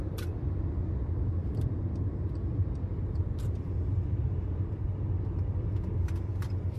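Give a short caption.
Steady road and engine noise inside a car cabin at highway speed: a continuous low drone, with a handful of faint, sharp clicks scattered through it.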